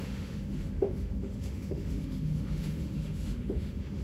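Marker writing on a whiteboard: a few faint, short strokes and taps as the tip moves across the board.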